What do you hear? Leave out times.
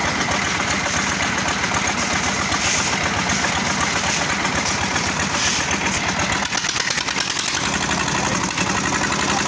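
Stationary single-cylinder diesel engine running steadily under load, belt-driving a concrete mixer and hoist.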